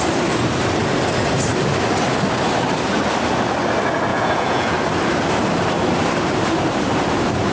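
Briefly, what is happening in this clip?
Freight train of autorack cars rolling past close by: a loud, steady rumble of steel wheels on rail with a rapid clickety-clack of wheels over the rail joints.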